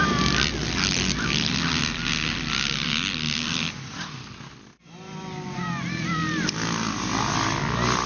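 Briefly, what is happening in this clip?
Motocross bike engines racing past, revving up and down.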